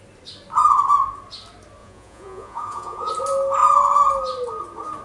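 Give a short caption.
Zebra dove cooing.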